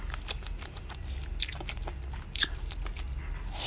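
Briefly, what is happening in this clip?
Close-miked eating of sauced fried food on bamboo skewers: biting and chewing with irregular sharp crunches and wet mouth clicks.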